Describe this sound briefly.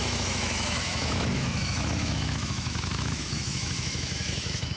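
Motorcycle engine running, a steady low rumble.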